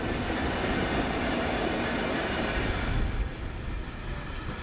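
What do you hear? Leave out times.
GB Railfreight Class 66 diesel locomotive.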